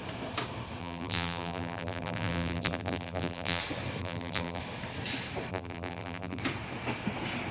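Inside a moving passenger train: the steady rumble of the carriage running on the track with a low hum underneath, broken by brief clacks every second or so.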